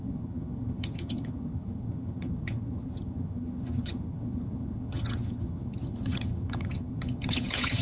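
Plastic bags of round resin diamond-painting drills crinkling as they are handled: a few light crinkles, then loud, dense crinkling and rustling from near the end as the bags are lifted. A steady low hum runs underneath.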